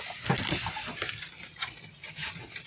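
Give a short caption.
Scattered light clicks and knocks from handling a freshly caught red grouper on a wooden boat deck.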